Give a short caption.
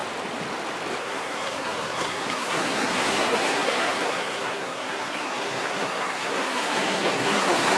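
Ocean surf.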